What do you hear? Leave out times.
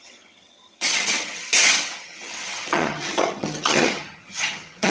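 Dishwasher's lower wire dish rack rolled out on its rails and lifted out, with irregular rattles, clatters and knocks of metal and plastic handling.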